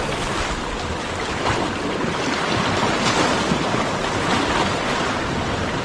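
Sea surf washing against the rocks below, a steady rushing noise, with some wind on the microphone.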